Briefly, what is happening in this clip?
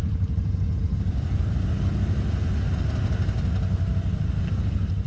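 ATV engine idling steadily close by, a constant low rumble.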